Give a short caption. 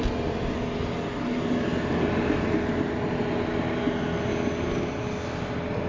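Diesel engines of a Volvo crawler excavator and a Scania truck running steadily under load with a droning hum, as the excavator's bucket pushes the low-loader stuck in the soggy meadow.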